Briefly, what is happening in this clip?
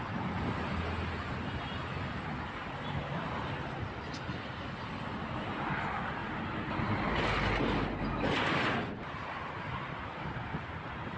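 Steady road traffic noise from a busy multi-lane highway.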